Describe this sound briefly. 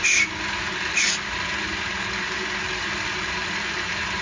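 CNC milling machine's spindle and end mill cutting a metal block, likely aluminium, under flood coolant spray, a steady machining noise.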